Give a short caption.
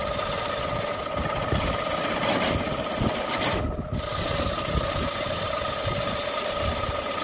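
Electric wood lathe running with a steady hum while a hand-held turning chisel cuts the face of a spinning wooden disc, making a rough, rattling hiss as shavings come off. The cutting noise breaks off several times when the tool is eased off the wood, leaving only the motor hum.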